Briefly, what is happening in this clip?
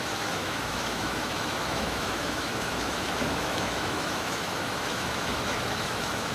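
Steady rain falling, an even hiss with faint scattered ticks of individual drops.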